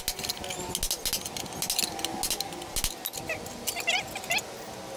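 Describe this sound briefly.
Many short, irregular metallic clinks and rattles as the aluminium base plate and small metal parts of an electric rice cooker are handled.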